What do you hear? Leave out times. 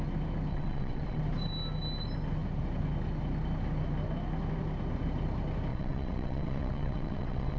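Articulated city bus heard from inside the passenger cabin while it drives along: a steady engine and road drone with a low hum.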